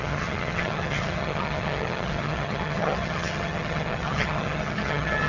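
Tyre-workshop din: a steady low rumble with faint voices in the background and a few short knocks.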